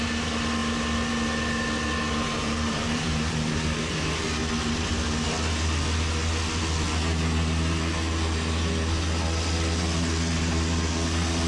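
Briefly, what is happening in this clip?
Engine and high-pressure pump of a sewer-jetting unit running steadily under load, with a hiss over the engine note.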